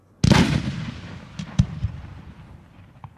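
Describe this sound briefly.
Aerial firework shells bursting.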